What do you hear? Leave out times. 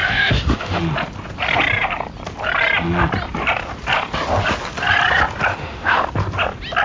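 Male guanacos fighting and chasing: repeated shrill calls, with many short knocks and scuffles of hooves and bodies throughout.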